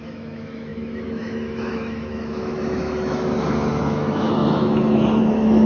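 Motorboat engine running steadily as the boat draws nearer, growing louder throughout.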